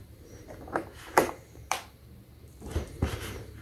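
Hands handling a plastic clamshell packaging tray and its paper inserts: a handful of faint, separate clicks and light rustles, more of them near the end.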